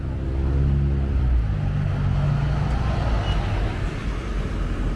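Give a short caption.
City street traffic at a crossing: cars and a bus driving past, with steady engine and tyre rumble.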